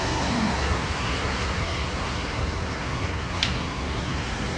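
Steady rain falling, an even hiss, with one sharp tick about three and a half seconds in.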